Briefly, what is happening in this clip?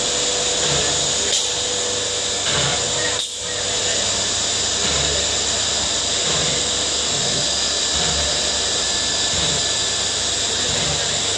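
CNC router spindle cutting a wood panel: a steady, drill-like whine with hiss.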